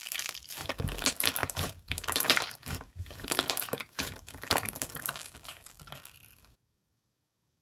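Clear slime being squished, stretched and poked by hand, making dense sticky crackles and little pops. It cuts off abruptly about six and a half seconds in.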